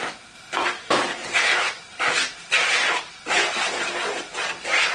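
Spoon stirring heavy cream into flour in a plastic mixing bowl to form dumpling dough: a series of scraping strokes a little over one a second, with a sharp click about a second in.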